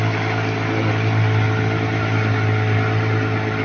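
Outboard motor of an inflatable boat running at a steady cruising speed, a constant low drone, with water rushing past the hull.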